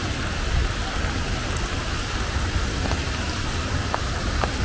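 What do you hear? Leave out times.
Steady rain falling on trees and ground, an even hiss with a low rumble underneath.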